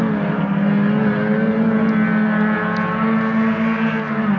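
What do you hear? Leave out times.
Several Fiat race car engines running hard together, their pitches rising and falling over one another as the cars race past on a dirt circuit.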